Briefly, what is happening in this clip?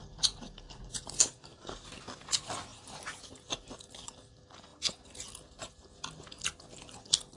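Close-miked mouth sounds of a person eating rice-noodle soup: steady crunchy chewing.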